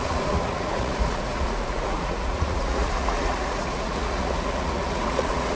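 Small waves lapping gently at a rocky shoreline, a steady wash of water, with low wind rumble on the microphone.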